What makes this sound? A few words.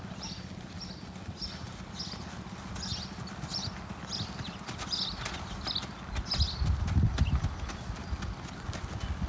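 horse hooves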